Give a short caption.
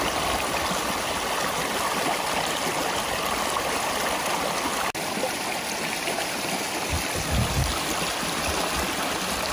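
River water flowing and rushing steadily.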